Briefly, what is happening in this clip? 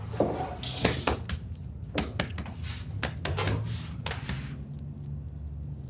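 Handling noises at a kitchen counter: a run of sharp taps, clicks and rubbing as a hard-boiled egg's shell is cracked and peeled and a bar stool is pulled out.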